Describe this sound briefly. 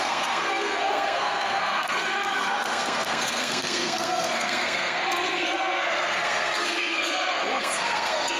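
A basketball being dribbled on the wooden floor of a sports hall, under the voices of players and spectators during play.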